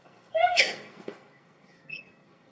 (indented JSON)
{
  "title": "106台灣台北市大安區通化街171巷9-1號 - Chang-Ru Yang playing iPad2",
  "date": "2012-10-21 00:16:00",
  "description": "Chang-Ru Yang was playing app game on iPad2",
  "latitude": "25.03",
  "longitude": "121.55",
  "altitude": "17",
  "timezone": "Asia/Taipei"
}